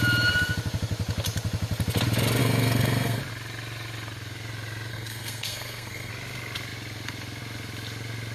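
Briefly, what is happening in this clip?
Yamaha Moto-4 ATV engine running at low speed as it tows a loaded log trailer, growing louder as it comes close.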